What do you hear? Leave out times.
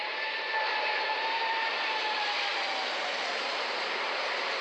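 Boeing 747-8F freighter's four GEnx-2B turbofans on final approach. The jet noise grows louder as the aircraft comes close.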